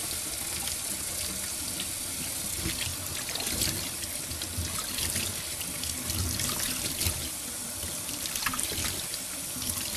Maribor, Slovenia, Slomškov trg - Kitchen sink jam
"Playing" the kitchen sink - pouring the water out of the tap, etc.